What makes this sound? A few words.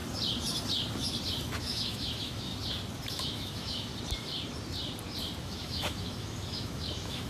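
bird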